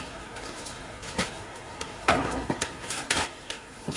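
Handling noises at a workbench: scattered knocks and clicks, with a louder scuffing rustle about two and a half seconds in and sharp knocks a second later, as a bottle of white spirit and a cloth are handled.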